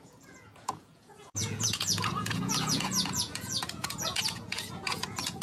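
Spatula scraping and tapping against the inside of a blender jar as thick mayonnaise is emptied into a bowl. It starts suddenly after about a second and a half of quiet, as a quick run of clicks and squeaks.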